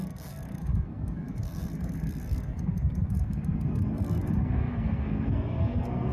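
Spinning reel on a short ice-fishing rod being cranked steadily, its gears whirring and ticking under the load of a hooked pike being reeled up.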